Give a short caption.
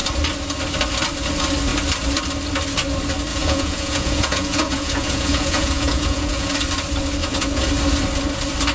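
Strong tornado winds buffeting the microphone: a loud, continuous crackling rush with a deep rumble, over a steady low hum.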